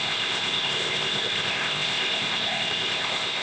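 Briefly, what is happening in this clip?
Large twist drill bit boring through a steel mounting plate.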